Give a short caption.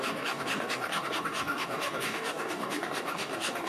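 Small homemade lung-powered reciprocating air engine running.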